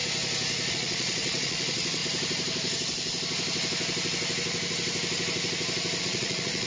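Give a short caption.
Sawmill bandsaw running steadily, its blade cutting lengthwise through a teak log: a steady machine drone with a high hiss of the cut over it.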